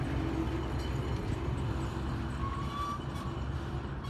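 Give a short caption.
Wind on the microphone.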